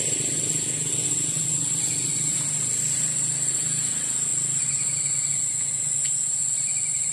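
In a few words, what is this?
insects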